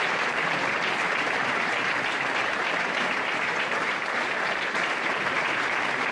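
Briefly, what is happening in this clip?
Audience applauding: many hands clapping together.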